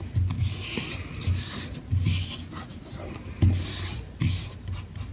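Hands smoothing and pressing a glued painted-paper cutout flat onto a sheet of paper: faint, repeated short rubbing strokes of palm on paper, with a few soft bumps.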